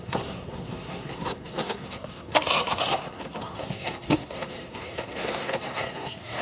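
Thermocol (expanded polystyrene) sheets scraping and rubbing against each other and the concrete floor as they are set down and pushed into place, in irregular short scrapes.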